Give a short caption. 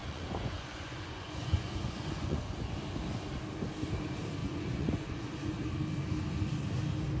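Jet engines of a Boeing 737-800 (CFM56 turbofans) running at taxi power: a steady jet hum with a faint held tone.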